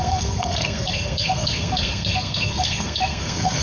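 A bird calling a rapid series of short, high notes, about three to four a second, for a couple of seconds. A steady high insect drone and a lower repeated note from another creature run underneath.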